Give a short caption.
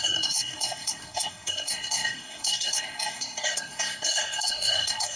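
Cowbells on grazing cattle clanking irregularly and without a break, several bells ringing at different pitches.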